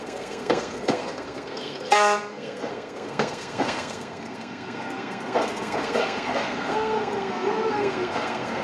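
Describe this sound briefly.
Train coach running on jointed track, wheels clicking over the rail joints, with the running noise carried on into a tunnel.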